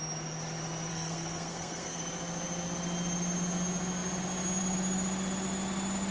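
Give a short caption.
Bush WMNSN612W washing machine's drum spinning up.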